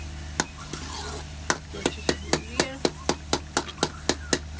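Steel ladle knocking and scraping against a steel karahi as frying masala is stirred hard. There are a couple of single knocks, then a fast, regular run of sharp clanks about four a second from about one and a half seconds in, over a faint sizzle.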